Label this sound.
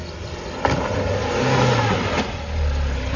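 SUV engine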